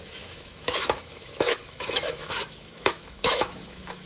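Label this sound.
stirring pot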